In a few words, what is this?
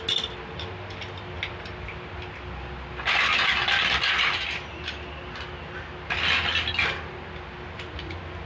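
toy bricks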